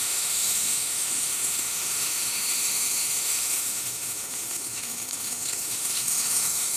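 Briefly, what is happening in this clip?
Butter melting and sizzling in a hot nonstick frying pan, a steady high hiss.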